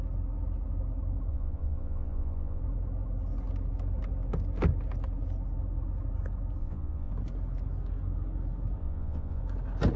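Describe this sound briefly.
2003 Mercedes-Benz SL500's V8 idling steadily, with three sharp knocks from the trunk's fittings being handled.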